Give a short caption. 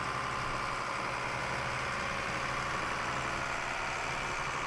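International Harvester tractor's diesel engine idling.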